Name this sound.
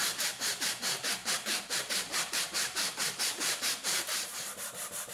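sanding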